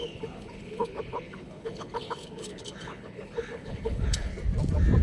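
Chickens clucking softly in short, repeated notes while they peck in a pot of soil, with a few sharp clicks. A low rumbling noise builds from about three and a half seconds in and becomes the loudest sound.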